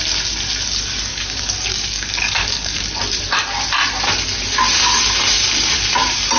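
Sliced onions sizzling in hot oil with red chillies and curry leaves, being sautéed for a tadka. A metal ladle stirs them, clinking and scraping against the metal pan several times over the steady sizzle.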